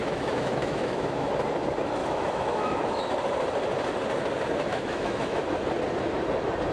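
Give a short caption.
Freight cars (tank cars and open-top hopper cars) rolling steadily past.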